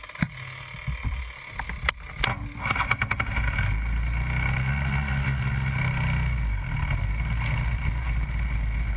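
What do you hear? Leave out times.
Go-kart engine heard from on board.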